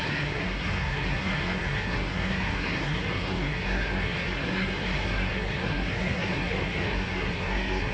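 Peterbilt semi tractor's diesel engine idling steadily, heard up close from the deck behind the cab.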